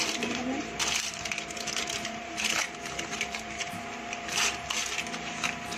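Plastic toy cooking pieces clicking and rattling as a child handles them, with a few short, sharper clacks.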